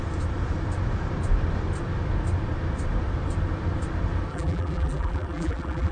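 Steady low whir and hum of a running desktop PC's cooling fans, with faint high ticks about twice a second.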